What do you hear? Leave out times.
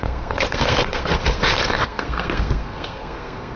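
Plastic pouch crinkling in the hands while pickled sour cabbage and its brine are poured and squeezed out of it into a pan, with the liquid dripping and splashing.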